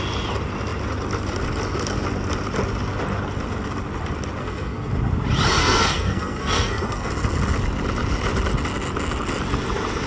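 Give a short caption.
Electric ducted fan of an 80mm RC sport jet (12-blade Galaxy X-8 fan, brushless inrunner motor) as the jet taxis on the ground.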